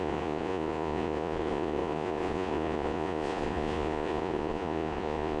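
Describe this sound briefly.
Running noise heard from inside an R46 subway car under way: a steady, loud rumble of wheels on rails and the car's motors.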